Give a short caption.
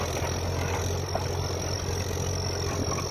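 Turbocharged Massey Ferguson 135 tractor engine running steadily under load as it pulls a six-bottom plough.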